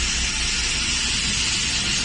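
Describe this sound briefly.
Six-axis robot laser welding a sheet-metal part.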